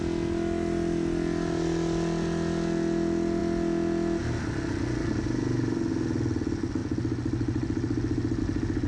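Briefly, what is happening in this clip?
Motorcycle engine running at low, fairly steady revs as the bike is ridden slowly.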